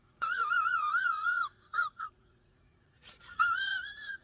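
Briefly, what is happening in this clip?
A high-pitched, wavering whine in drawn-out bursts.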